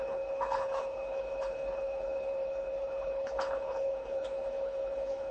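Light scraping and a few soft clicks from hands handling the head and frame of a DIY CNC laser engraver, over a steady tone held at one pitch.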